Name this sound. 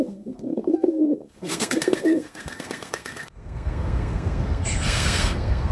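pigeon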